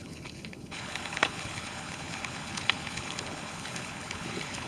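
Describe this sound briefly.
Fire burning through the wreckage of a New Holland T175 tractor and snowmobile-trail groomer: a steady hiss with scattered sharp pops and crackles.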